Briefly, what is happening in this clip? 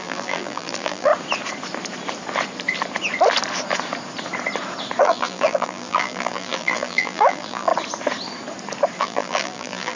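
Young puppies nursing from their mother: a steady run of quick wet suckling and smacking clicks.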